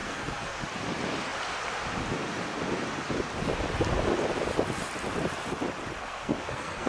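Wind buffeting the microphone on an exposed seaside clifftop: a steady rush with uneven low rumbles as the gusts rise and fall.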